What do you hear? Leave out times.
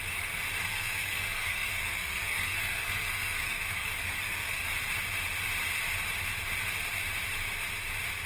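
Steady wind and road noise of a car driving at speed, picked up by a camera on the car's hood: a low rumble under a constant hiss.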